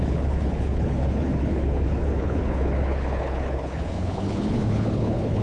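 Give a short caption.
Classic Land Rovers driving through a shallow river.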